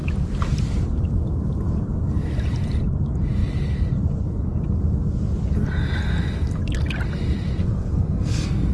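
Water splashing and sloshing in short bursts as a sturgeon is held by hand at the surface for release, over a steady low rumble.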